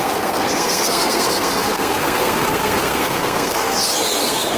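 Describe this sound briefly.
Go-kart engine running hard, its pitch rising and falling again and again as the throttle comes on and off through the corners.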